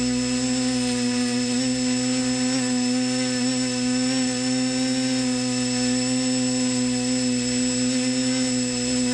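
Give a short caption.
Drone's electric motors and propellers whining at one steady pitch, heard from the drone's own onboard camera.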